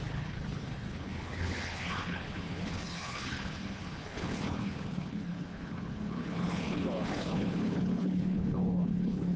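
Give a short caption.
Engine hum and road noise heard inside a moving car's cabin.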